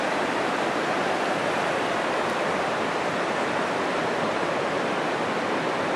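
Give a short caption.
River rushing over rocks in a gorge below, a steady rush of flowing water.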